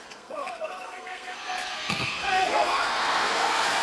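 A volleyball spiked once with a sharp smack about two seconds in. A large arena crowd then rises into cheering and shouting, with voices calling before the hit.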